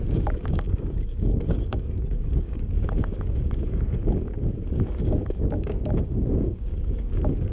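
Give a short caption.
Mountain bike descending a rough forest dirt trail at speed: heavy wind rumble on the microphone with constant clattering and knocks from the bike over the bumpy ground.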